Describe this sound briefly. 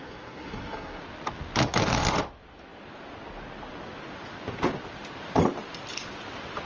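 Metal clinks, knocks and rattles of tools and mount hardware while an engine and transmission are worked into a car's engine bay and lined up with their mounts.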